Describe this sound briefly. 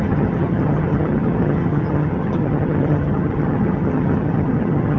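Steady cabin noise of an Airbus A321 airliner in cruise: the rush of air over the fuselage and the drone of its jet engines, with a deep low hum underneath.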